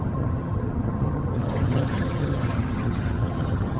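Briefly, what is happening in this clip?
Kitchen faucet running a steady stream of water into a plastic salad spinner bowl of greens as it fills.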